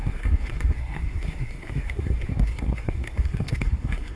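Running footfalls of an adult and a small child on asphalt, uneven thuds several times a second, over a low wind rumble on the microphone.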